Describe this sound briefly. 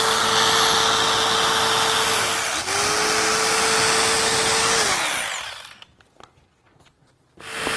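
Corded electric foam-cutting saw running steadily as it slices through thick foam.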